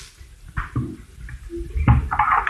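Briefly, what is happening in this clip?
Hand-cranked meat grinder turned in spurts, forcing pork sausage filling through its stuffing tube into the casing, with a few sharp knocks.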